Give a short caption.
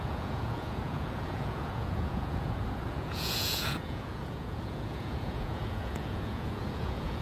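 Distant jet airliner engines, a steady low rumble.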